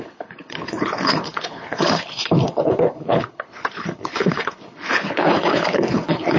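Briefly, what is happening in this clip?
Rummaging in a plastic bucket of hydraulic kit parts: irregular clicks, knocks and rustling as hoses and metal fittings are handled and the bucket is shifted.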